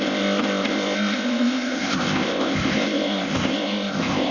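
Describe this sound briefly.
Racing kart's two-stroke engine running on its stand, being warmed up from a cold start with the throttle worked by hand at the carburettor.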